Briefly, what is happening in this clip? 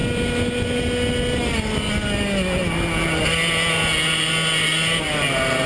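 Racing kart's Swedetech HPV2 engine running under racing load, heard from on board.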